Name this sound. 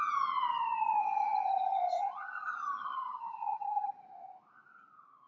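ambulance siren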